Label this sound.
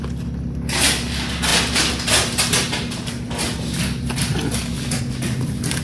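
chewing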